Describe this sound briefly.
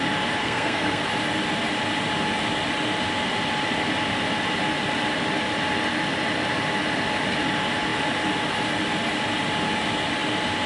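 Steady mechanical background hum, like a room fan or air conditioner.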